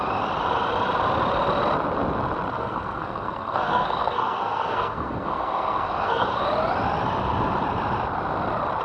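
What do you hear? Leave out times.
Feiyue FY03 Eagle-3 1/12 4WD RC truck's electric motor and gears whining as heard from the truck itself, the pitch rising each time it speeds up, several times over, with tyre hiss on wet paving. The sound breaks off abruptly a few times.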